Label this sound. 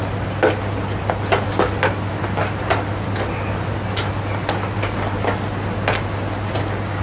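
rain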